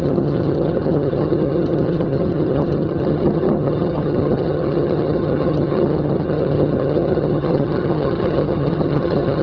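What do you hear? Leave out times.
Steady wind noise buffeting the microphone of a bike-mounted camera on a road bicycle riding at racing speed, with road noise underneath.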